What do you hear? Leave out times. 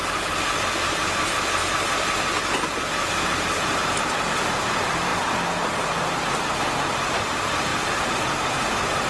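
Steady traffic and engine noise around a car being fuelled at a gas pump.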